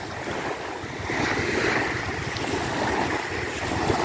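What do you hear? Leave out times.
Small wind-driven waves of the Gulf of Finland washing onto a sandy beach, with wind buffeting the microphone.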